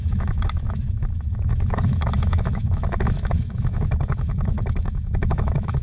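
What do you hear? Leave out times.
A vehicle driven fast on a rough dirt road, heard from inside the cab: a loud, steady low rumble of engine and tyres, with frequent knocks and rattles as it bounces over ruts and gravel.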